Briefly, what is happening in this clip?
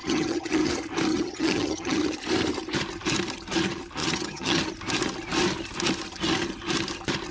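Milk being churned for butter with a rope-pulled wooden churn stick turning in a clay pot.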